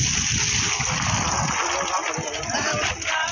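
Water splashing and sloshing, with people talking in the background.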